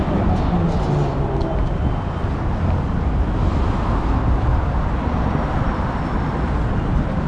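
City street traffic: a steady rumble of cars going by on the road alongside.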